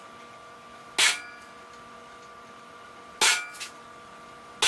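Hammer striking a center punch on a steel plate: three sharp metallic strikes one to two seconds apart, after a light tap at the start, punching the centres of holes to be drilled.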